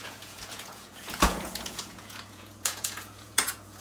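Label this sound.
refrigerator door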